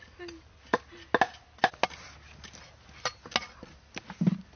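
Cleaver chopping a small fish on a thick wooden chopping block: a series of sharp, irregularly spaced chops.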